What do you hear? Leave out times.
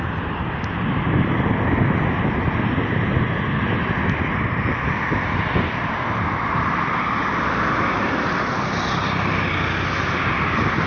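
Steady noise of road traffic driving across the bridge alongside the footway. Single vehicles swell and fade as they pass.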